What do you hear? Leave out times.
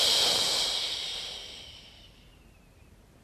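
A woman's long hissing "shhh" exhalation.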